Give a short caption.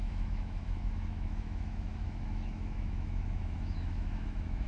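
Low, steady engine drone of the container ship OOCL Kaohsiung and its pilot boat passing close.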